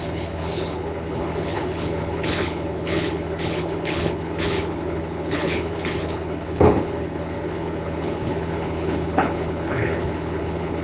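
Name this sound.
spray can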